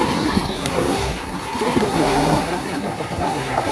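Pond water sloshing and splashing around people wading through it, with voices calling in the background.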